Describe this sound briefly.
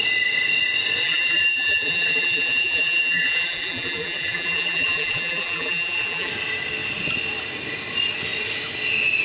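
Intermodal freight train rolling past, its wheels squealing on the rails in several steady high-pitched tones over the rumble of the cars.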